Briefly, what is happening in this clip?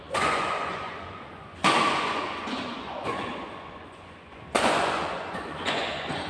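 Badminton rackets hitting a shuttlecock back and forth in a doubles rally.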